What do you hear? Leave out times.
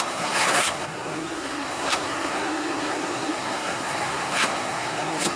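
Small plastic spreader working Bondo body filler over a metal quarter panel: a few short, scattered scrapes over a steady low hum.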